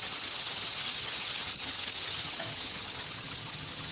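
Sliced onions sizzling in plenty of hot oil as they are browned, a steady high hiss, with a few light touches of the slotted spatula as they are stirred.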